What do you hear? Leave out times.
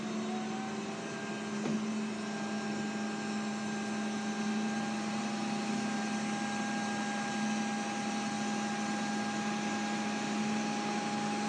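ENC hydrogen fuel cell bus standing at a stop, its electric machinery giving a steady hum and several level whines that drift a little in pitch.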